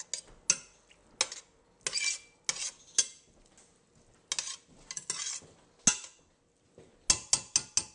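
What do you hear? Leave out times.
A spoon stirring string beans in broth in a stainless steel sauté pan, with irregular scrapes and clinks against the pan.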